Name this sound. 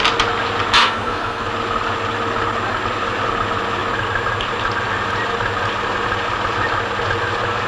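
boat engine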